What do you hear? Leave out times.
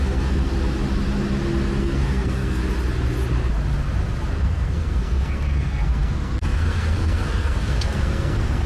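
Road traffic rumbling steadily.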